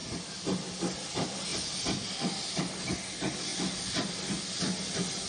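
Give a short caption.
Steam locomotive working slowly towards the listener, with a steady rhythm of exhaust beats over loud steam hiss from low at the front of the engine, typical of open cylinder drain cocks. The whole sound grows steadily louder as it approaches.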